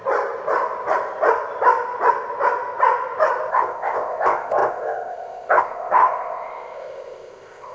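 A big dog barking over and over, about two to three barks a second, then two louder barks after a short pause, with the sound fading away afterwards.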